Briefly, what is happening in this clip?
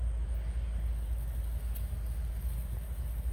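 Low, steady rumble of a pair of approaching GE diesel locomotives, an ES40DC leading a CM44AC, running light, slowly growing louder as they draw near.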